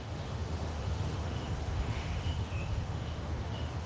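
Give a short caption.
Outdoor ambience fading in.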